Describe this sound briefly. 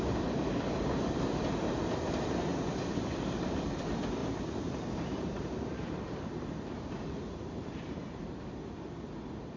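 R68A New York City subway train running past on the elevated steel track.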